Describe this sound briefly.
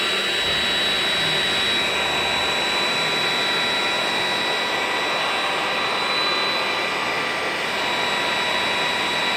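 A Clairol DryGuy 1000-watt handheld hair dryer running steadily on its hot setting, a loud rush of air with a steady high-pitched whine. It is being used as a heat gun to shrink a new plastic wrap onto a lithium-ion vape battery.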